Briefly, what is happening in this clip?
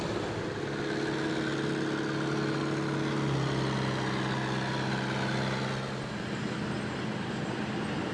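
Engines of vintage farm tractors running as they drive past one after another.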